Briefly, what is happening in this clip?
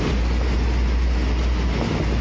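Steady low engine and road rumble of a moving vehicle, heard from inside its cabin.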